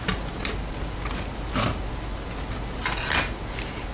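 Light clicks and rustles of hands working a circuit board and the metal oscilloscope chassis, with a short clatter about three seconds in.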